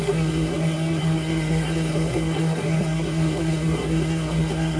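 A steady low mechanical drone with a level that swells and dips a few times a second. No crash impact stands out.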